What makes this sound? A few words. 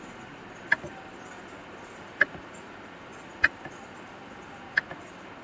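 mouse click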